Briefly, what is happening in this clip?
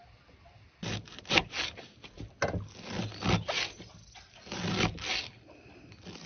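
A knife chopping fresh leafy herbs on a wooden cutting board.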